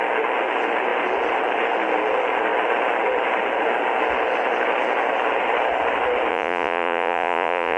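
Shortwave static from an Icom IC-R30 receiver tuned to 6.955 MHz upper sideband: a steady rushing hiss with no high treble, with the pirate station only faintly traceable beneath it.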